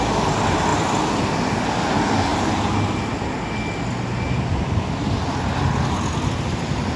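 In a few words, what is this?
bus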